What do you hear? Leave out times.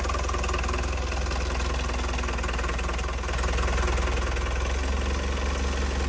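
Engine running steadily with a low hum.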